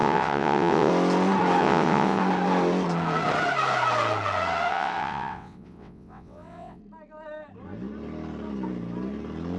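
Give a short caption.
Nissan Silvia S14's SR20 four-cylinder engine heard from inside the cabin, revving hard with the revs climbing and falling over and over through a drift, with tyres skidding.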